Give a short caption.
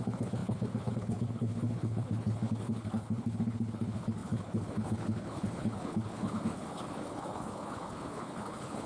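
Inboard engine of a wooden fishing boat running close by with a rapid, even pulsing beat.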